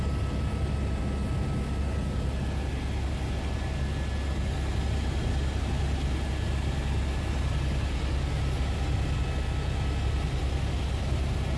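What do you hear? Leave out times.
Helicopter cabin noise in level flight: a loud, steady low drone with a few faint high steady tones over it, heard from inside the cabin.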